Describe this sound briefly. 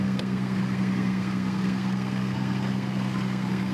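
Diesel generator engine running steadily with an even low hum, fed a mix of diesel and pipeline natural gas by a dual-fuel fumigation system.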